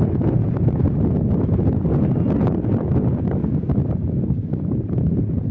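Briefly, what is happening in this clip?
Wind buffeting the microphone: a steady, loud low rumble that gusts up and down.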